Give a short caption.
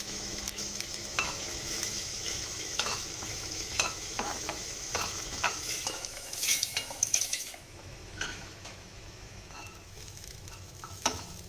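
Oil and food sizzling in a frying pan.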